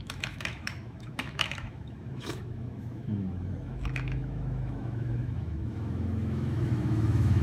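Metal spoon clinking against ice cubes and a ceramic platter, a few sharp clicks in the first half. In the second half a low engine drone swells, peaks near the end and fades, like a motor vehicle passing.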